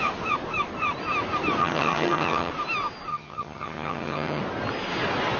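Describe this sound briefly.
Ocean surf washing in steadily and swelling in waves.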